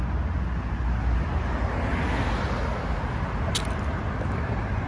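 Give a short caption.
Steady road traffic noise.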